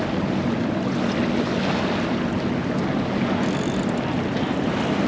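Steady wind on the microphone with surf washing against the jetty rocks.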